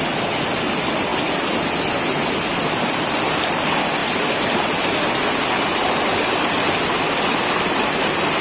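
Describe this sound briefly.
Small forest waterfall pouring into a rocky pool.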